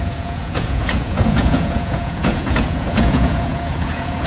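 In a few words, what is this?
garbage truck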